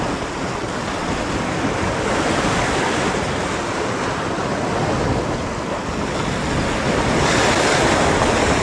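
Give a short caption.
Sea surf washing and breaking against a rocky shore, with wind buffeting the microphone; the rushing noise swells and eases in waves.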